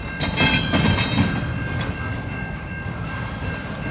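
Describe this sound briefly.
Double-stack intermodal container train rolling past: a steady rumble of wheels on rail.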